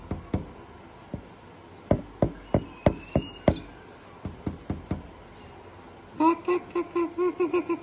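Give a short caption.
Common myna pecking at a window pane with its bill.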